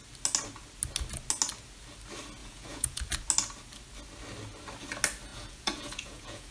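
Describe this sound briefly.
Scattered, irregular clicks of a computer mouse and keyboard keys, faint, as decoration stamps are placed and undone with Ctrl+Z.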